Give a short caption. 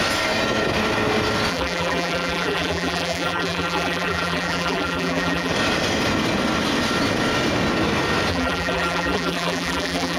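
Double-stack intermodal freight train cars rolling past at close range: a steady rumble and clatter of steel wheels on the rails, with a faint steady high squeal from the wheels.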